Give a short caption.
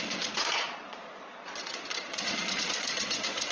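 Sewing machine stitching in two runs of rapid ticking.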